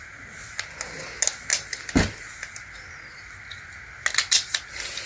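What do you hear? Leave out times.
Beyblade tops and their burst-apart plastic and metal parts being picked up out of a plastic stadium: scattered light clicks and knocks as the pieces clink together and tap the stadium floor.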